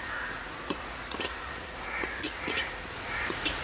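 Plastic muddler crushing passion fruit pulp and lime in glass tumblers. It gives irregular knocks and clinks against the glass, roughly two a second.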